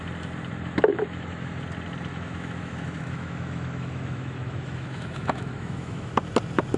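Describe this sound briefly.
A steady engine hum running throughout.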